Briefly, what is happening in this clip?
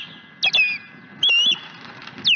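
Ospreys at the nest giving loud, sharp, downward-slurred whistled chirps in irregular series.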